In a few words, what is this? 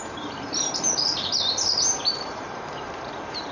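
bird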